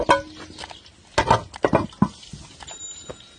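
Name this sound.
cooking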